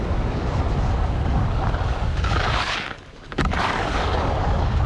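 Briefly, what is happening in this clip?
Wind buffeting an action camera's microphone while skis hiss and scrape over packed snow at speed.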